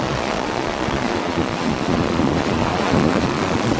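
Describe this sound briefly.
A steady rushing outdoor noise.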